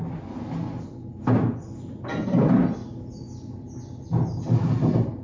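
Kitchen handling noises: a sharp knock, then a louder clatter of knocks about a second later, and two more bumps near the end, like cupboard doors and utensils being moved.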